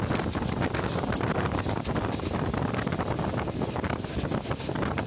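Steady noise of a moving passenger train with many small rattles, and wind buffeting the microphone.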